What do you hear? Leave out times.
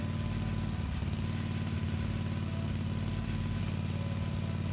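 Small engine of a motorized mulch cart idling steadily, with a low, even hum.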